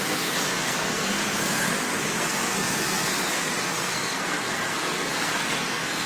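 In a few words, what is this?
traffic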